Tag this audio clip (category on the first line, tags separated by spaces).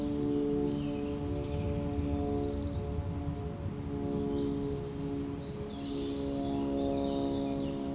Soundscapes > Nature
artistic-intervention data-to-sound natural-soundscape nature phenological-recording raspberry-pi weather-data